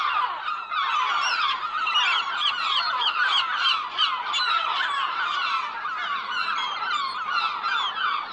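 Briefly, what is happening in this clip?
A large flock of gulls calling continuously, many harsh cries overlapping with no break.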